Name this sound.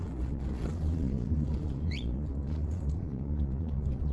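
sparrow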